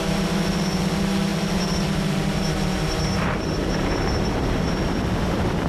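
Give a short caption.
Quadcopter drone's motors and propellers buzzing steadily, heard through its onboard camera, the pitch dropping and shifting several times as it manoeuvres.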